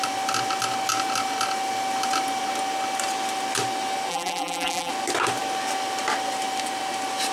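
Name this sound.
hands handling electronics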